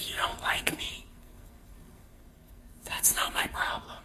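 A person whispering in two short bursts: one about a second long at the start, the other about three seconds in.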